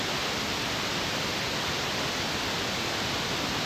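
Spice paste of onion, turmeric and ginger-garlic sizzling steadily in hot oil in a wok, being fried down until the oil separates from the masala.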